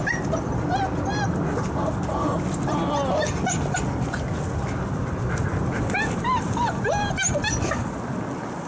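Month-old German Shepherd puppies playing together and giving short high-pitched yips and whines in bursts, loudest about seven seconds in.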